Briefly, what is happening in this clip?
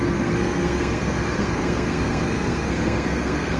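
Steady road and engine noise heard from inside a moving car's cabin.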